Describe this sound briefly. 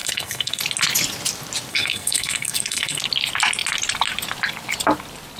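Water dripping and splashing into a shallow plastic kiddy pool as wet greens are lifted and dangled over it, a quick run of small irregular drips.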